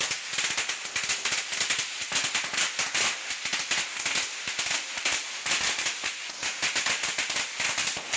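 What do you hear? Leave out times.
A long string of red firecrackers going off in a continuous, rapid crackle of loud bangs.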